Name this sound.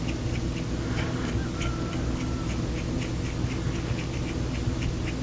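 ball bearing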